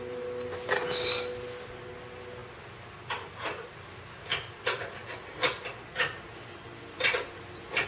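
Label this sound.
wrench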